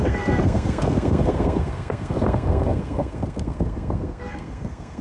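Wind buffeting and rushing over the microphone from a moving car, with the car's road noise underneath. Two brief calls, about half a second and four seconds in.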